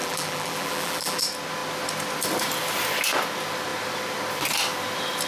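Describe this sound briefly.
A handful of sharp clicks and knocks from handling a cordless cellular shade's headrail and lift-cord spools while winding its springs by hand, over a steady background hum.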